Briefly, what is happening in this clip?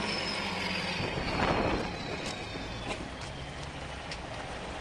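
DAF XF 105 460 lorry with a straight-piped exhaust, its 12.9-litre straight-six engine pulling past, the engine note rising and falling through gear changes.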